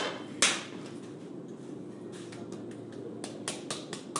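Raw beef slices slapped and tapped on a plastic cutting board. One loud slap right at the start and another just over half a second in, then a quick, irregular run of lighter clicks and taps from a little past two seconds. A steady low hum runs underneath.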